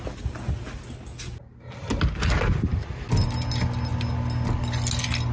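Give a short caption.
A bunch of keys jangling, with clicks as a key is worked in a front-door deadbolt, over a steady low hum. Before that, faint soft footsteps going down carpeted stairs.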